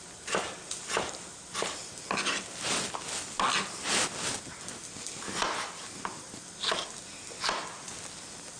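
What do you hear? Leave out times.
Chef's knife slicing tomatoes on a cutting board: a long run of irregular, sharp knocks as the blade strikes the board, some strokes coming in quick succession.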